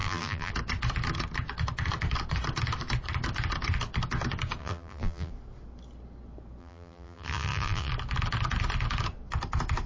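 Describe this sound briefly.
Fast, continuous typing on a Compaq-branded Cherry G80-1800 keyboard with vintage PCB-mounted Cherry MX Brown tactile switches and Cherry doubleshot keycaps, the keys clacking in a rapid stream.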